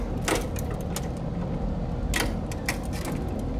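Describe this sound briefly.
Irregular clicks and rattles of gloved hands working among the wiring, connectors and circuit boards inside an air conditioner's metal electrical box, over a steady faint hum.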